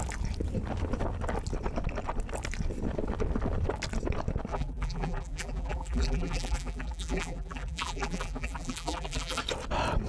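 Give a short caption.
Close-miked slurping and chewing of thin noodles in thick spicy sauce: a steady stream of wet mouth clicks, squelches and sucking slurps, played back at double speed.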